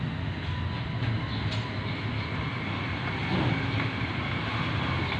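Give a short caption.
Blue PVC pipe fittings being handled.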